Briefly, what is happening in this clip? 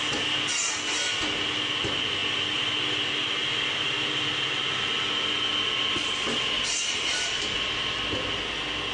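Defect-cutting cross-cut saw running with a steady whine.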